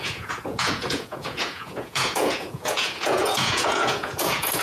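Slow footsteps on a hard floor, with handling rustle from the phone being carried, one step about every second.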